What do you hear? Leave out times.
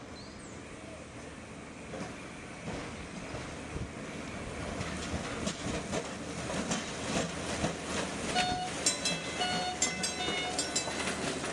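Electric tram running along its track, approaching and passing close by, with its wheels rumbling and clicking over the rails. The rumble grows louder as it nears.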